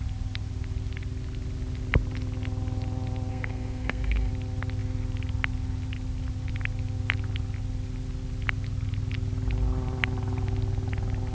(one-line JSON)
{"title": "Llanchidian Salt Marsh", "description": "Hydrophone recording of a single stem plant growing in the water.", "latitude": "51.63", "longitude": "-4.21", "altitude": "5", "timezone": "Europe/Berlin"}